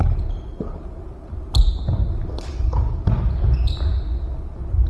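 A basketball bouncing and thudding on a hardwood gym floor during play, with sneakers squeaking sharply twice, echoing in a large gym.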